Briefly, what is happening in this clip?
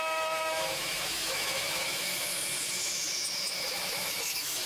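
Mafell FM 1000 router spindle running at about 10,000 rpm on a DIY CNC machine while a 6 mm solid-carbide drill plunges holes into aluminium plate, over a steady hiss.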